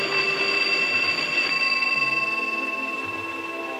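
A telephone ringing, one unbroken, steady high-pitched ring.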